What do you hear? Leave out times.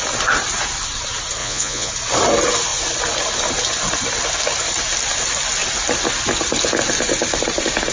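Patongko dough sticks frying in hot oil.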